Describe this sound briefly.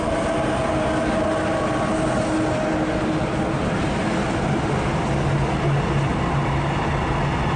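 Electric freight train hauled by a DB Class 185 locomotive passing close by.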